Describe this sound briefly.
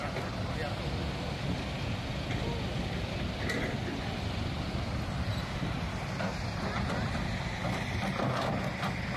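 Heavy diesel quarry machinery running steadily with a low drone, with a few sharp knocks of rock now and then.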